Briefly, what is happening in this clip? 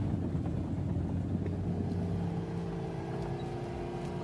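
Diesel engine of a John Deere tracked grapple skidder running under load.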